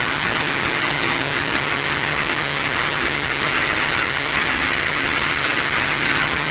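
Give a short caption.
Alcohol-burning Light Super Stock pulling tractor engine running wide open under load, with a high turbo whistle over it; its pitch wavers.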